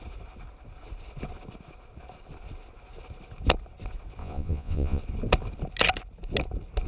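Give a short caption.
A GoPro on a running dog's chest harness, jostling and buffeted: a steady rumble of wind and rubbing on the microphone, with sharp scrapes and knocks as twigs and grass brush past.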